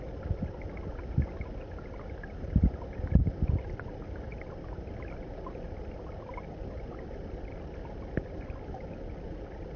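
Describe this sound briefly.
Flowing water of a shallow stream heard underwater: a steady low rush broken by irregular, scattered thumps and pops.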